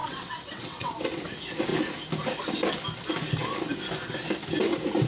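Two Russian tortoises scrabbling in coconut-chip substrate, claws scratching and shells knocking together as the male presses on the female during courtship. A sharper knock comes about two and a half seconds in and another about four and a half seconds in.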